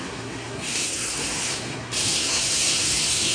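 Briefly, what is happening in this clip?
A loud spraying hiss from workshop machinery, in two spells.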